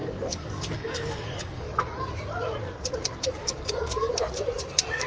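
Grooming scissors snipping through a dog's coat: scattered sharp snips at first, then a quick run of them from about three seconds in.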